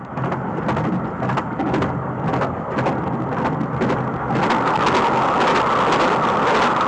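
Rumble and clatter of a train carriage running along the track, heard from inside, with irregular clicks of the wheels on the rails. The noise grows louder and brighter about four seconds in.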